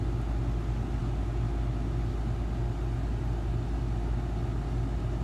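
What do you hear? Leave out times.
Carrier rooftop air-conditioning unit running in cooling: a steady low hum from the compressor under the even rush of the condenser fan.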